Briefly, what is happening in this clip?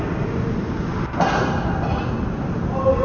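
Indoor ice rink ambience during a stoppage in play.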